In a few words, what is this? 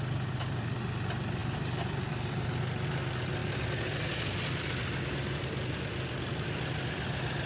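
tractor engine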